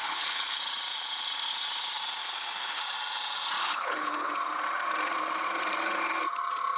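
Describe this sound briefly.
A few knocks and clicks.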